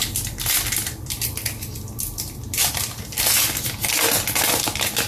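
Foil wrapper of a Panini basketball trading card pack being torn open and crinkled by hand, in irregular crackles, with the loudest tearing about three to four seconds in.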